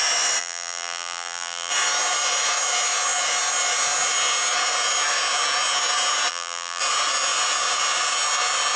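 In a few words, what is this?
heat gun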